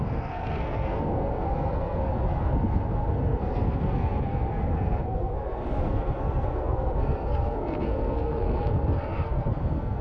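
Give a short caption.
Steady rush of wind on a moving action camera's microphone, mixed with the roll of longboard wheels on asphalt at downhill speed.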